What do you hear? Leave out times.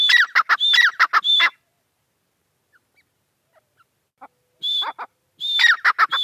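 Grey francolin (teetar) calling: long runs of rapid, high, repeated notes in three bouts.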